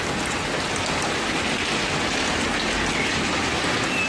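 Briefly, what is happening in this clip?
Steady heavy rain falling on tree leaves.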